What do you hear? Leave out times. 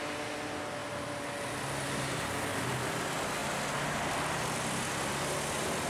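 Passing road traffic: small motorcycle engines and a car going by close, over a steady hiss of tyres on wet asphalt.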